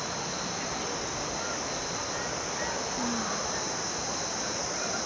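Steady, high-pitched insect chorus from the forest, unbroken throughout, over a low rushing background noise.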